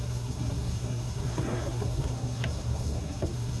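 A few faint, scattered light ticks of a 2010 Ford Ranger 2.3L engine's timing chain as a finger presses it down between the cam sprockets to check its slack, which the owner fears is enough for it to skip a link. Under them is a low steady hum.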